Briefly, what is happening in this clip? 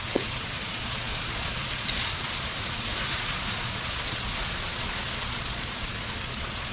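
Steady sizzling hiss of food cooking, over a low rumble.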